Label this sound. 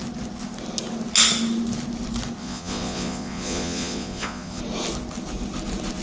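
objects knocking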